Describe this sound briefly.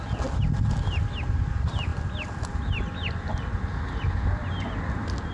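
Brahma chicks peeping.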